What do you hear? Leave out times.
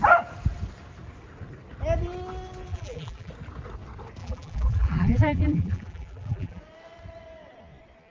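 Dogs barking and yelping in short, arched calls.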